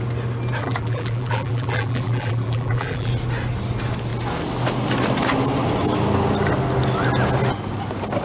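A husky-type dog whimpering, with footsteps and clicks on wooden boards, over a steady low hum that stops about seven and a half seconds in.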